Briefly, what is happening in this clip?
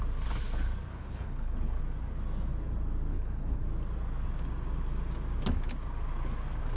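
DAF truck's diesel engine running at low revs.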